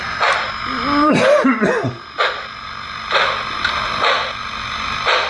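Sound decoder of an Sn3-scale K27 #461 model steam locomotive playing slow exhaust chuffs, about one a second, over a steady hiss through its small onboard speaker, as the model runs slowly.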